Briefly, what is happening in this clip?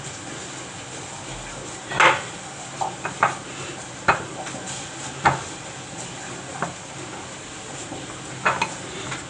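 Scattered clinks and knocks against a mixing bowl as dough is mixed and worked by hand, about a dozen at irregular intervals.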